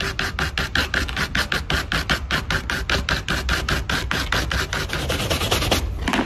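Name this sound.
brush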